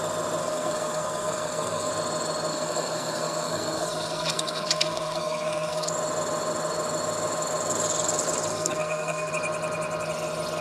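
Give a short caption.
Milling machine spindle running with a steady whine while a 3/8-inch twist drill is fed into a vise body casting, drilling pilot holes.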